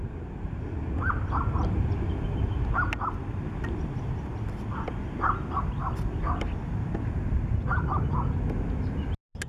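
A crow cawing in short runs of three or four calls, repeating every second or two, over the steady low rumble of a distant climbing jet airliner. The sound cuts out for a moment near the end.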